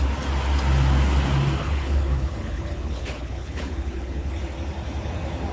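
A steady low rumble, with a couple of faint clicks about three and three and a half seconds in as the metal wheel spacer and its lug nuts are handled.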